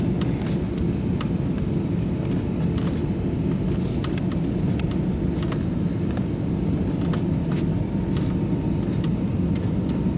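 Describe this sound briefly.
Cabin noise of an Airbus A320-family airliner on final approach.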